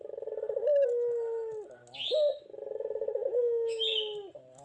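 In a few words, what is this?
dove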